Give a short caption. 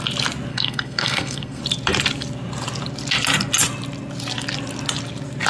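Metal chopsticks mixing mulhoe in a stainless steel bowl: scattered faint clicks and scrapes against the bowl and ice cubes, with soft wet stirring of sliced squid, vegetables and sauce.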